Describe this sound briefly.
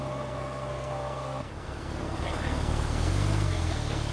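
A Ferrari's engine idling steadily with small blips. After a cut, a louder sports-car engine is revved, its pitch rising and falling, over people talking.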